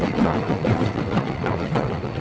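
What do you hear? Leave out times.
SR Schools Class 4-4-0 steam locomotive No. 30925 working a train past.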